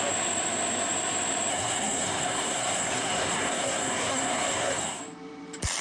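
MIG welding arc crackling steadily for about five and a half seconds as hex nuts on the hinge bolt are tack-welded to a steel box. After a short lull, a sharp click starts a louder, shorter burst of weld crackle lasting under a second near the end.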